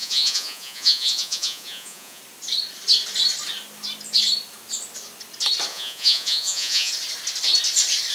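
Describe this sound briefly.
Eurasian tree sparrows chirping.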